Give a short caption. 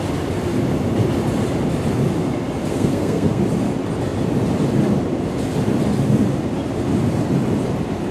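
Container freight wagons rolling through a station at speed, their wheels clacking over the rail joints in a repeated pulsing rhythm under a steady rumble of running gear.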